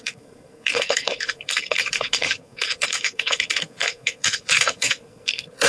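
Typing on a computer keyboard: a quick run of keystrokes, then a short pause and one louder keystroke near the end, the Enter key submitting the typed address.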